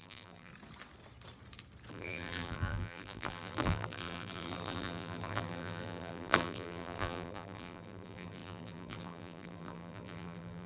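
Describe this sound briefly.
A door being opened and closed as someone steps into a house: a few sharp clicks and knocks.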